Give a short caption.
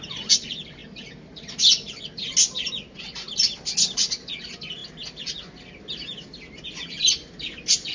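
Baby chicks peeping.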